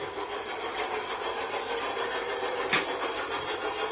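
A steady mechanical hum with a single sharp click about three seconds in.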